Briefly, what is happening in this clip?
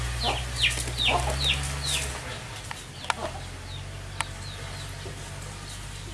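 Chickens clucking.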